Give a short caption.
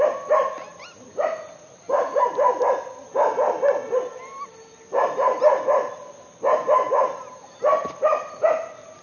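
Macaques calling.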